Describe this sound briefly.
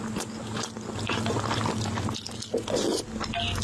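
Close-miked eating of noodles.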